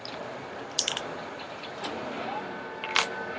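Small plastic doll accessories being handled: a quick cluster of light clicks about a second in, then single faint clicks near the middle and near the end, against quiet room tone.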